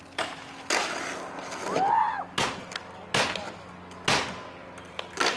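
Skateboard tricks on concrete and rails: about six sharp clacks of the board popping and landing, with a longer stretch of wheel and board noise between about one and two and a half seconds in.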